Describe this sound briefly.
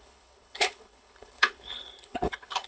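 Handling noise: a few light clicks and knocks at irregular intervals.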